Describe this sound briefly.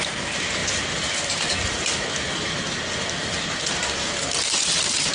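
Leaves and twigs of a rambutan tree rustling and crackling as the branches are handled, with sharp clicks scattered throughout from spring-loaded pruning shears cutting fruit clusters.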